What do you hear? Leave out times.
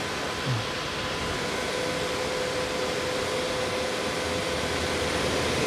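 Desktop PC CPU cooler fan, salvaged with its finned aluminium heatsink, running hard.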